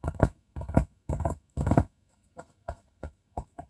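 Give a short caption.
Fingers tapping and drumming on a padded tabletop.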